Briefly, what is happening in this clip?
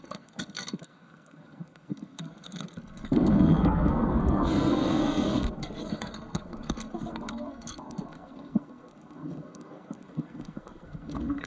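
Scuba diver's breathing underwater.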